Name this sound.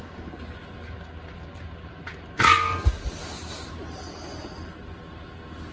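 dent puller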